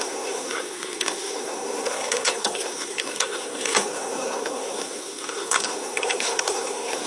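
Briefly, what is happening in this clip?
Irregular plastic clicks and taps as the plastic housing of a Zelmer Cobra vacuum cleaner is handled and fitted together.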